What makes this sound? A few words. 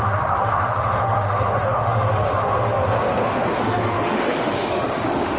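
passenger train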